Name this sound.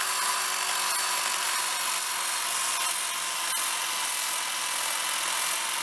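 power sander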